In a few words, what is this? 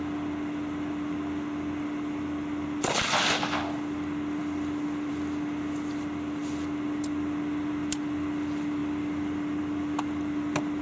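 rifle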